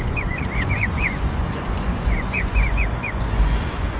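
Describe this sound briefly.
Mute swan cygnets peeping: short high-pitched calls in three quick runs of about five to seven, over a steady low rumble.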